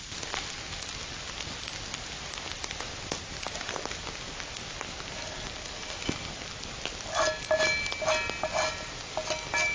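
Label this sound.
frying eggs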